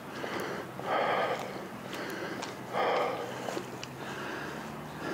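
A person breathing hard while jogging, four puffing breaths about two seconds apart, with a few faint ticks between them.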